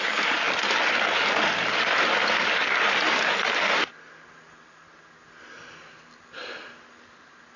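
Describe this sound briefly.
A mountain bike climbing a loose dirt trail.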